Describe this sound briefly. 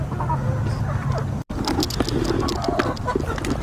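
Backyard hens clucking, many short soft calls overlapping, with scattered sharp clicks.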